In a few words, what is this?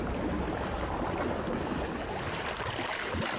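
boat at sea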